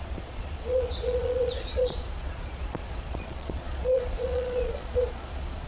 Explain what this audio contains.
Soundscapes > Nature
Morning ambience with dove 07/03/2022
Morning ambience with dove
countryside, dove, farmland